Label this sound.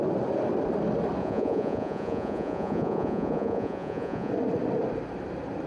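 river water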